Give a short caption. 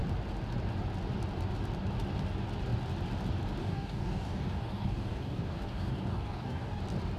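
Steady road and tyre noise of an electric Tesla Model S at highway speed on a rain-soaked road, heard from inside the cabin, with rain and spray hitting the car and scattered light ticks of drops.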